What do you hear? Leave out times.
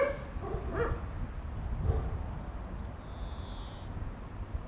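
A dog barking.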